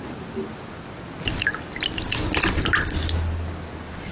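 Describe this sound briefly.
Liquid dripping in small plinks: a few early on.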